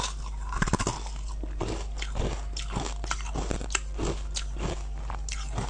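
Close-up crunching and chewing of pieces of frozen red-coloured ice: hard bites crack the ice, followed by a steady run of chewing crunches, two or three a second.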